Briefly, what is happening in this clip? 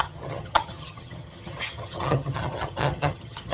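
Plastic stuffer working ground venison down through a funnel into a Cabela's jerky gun tube: irregular rubbing scrapes with scattered sharp plastic clicks and knocks.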